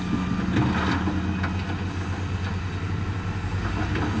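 Heavy dump truck's diesel engine running steadily, with clattering as earth and rock slide off its raised bed, about a second in and again near the end.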